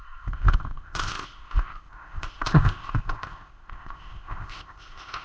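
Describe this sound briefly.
Running footsteps on a dry, leaf-covered dirt floor, with a steady irregular clatter of knocks and clicks from carried gear. Wind and handling rumble on the body-worn microphone sit under it.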